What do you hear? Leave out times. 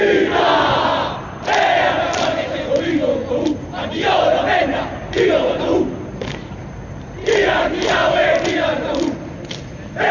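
A rugby team shouting a haka-style war cry in unison: loud chanted lines in short bursts with brief pauses between, punctuated by sharp percussive hits.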